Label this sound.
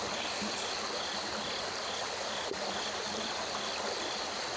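river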